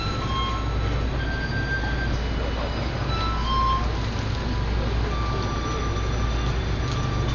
鹿鳴堂, National Taiwan University - Walking into the convenience store
Walking into the convenience store, At the university